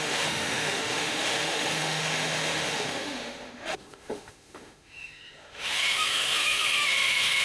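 Electric motor and gear drivetrain of a 1/10 scale radio-controlled 4x4 truck running with a steady whir. It breaks off for a couple of seconds with a few clicks, then whines again, rising slightly in pitch, as the open differentials send all the drive to the diagonal wheels spinning free in the air.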